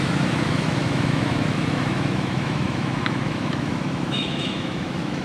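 Steady outdoor background noise, with two faint clicks about three seconds in and a brief high-pitched chirp about four seconds in.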